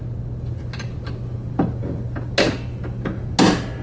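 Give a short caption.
A few faint metallic clicks from snap-ring pliers and a large steel snap ring being fitted over a lawn mower's rear axle.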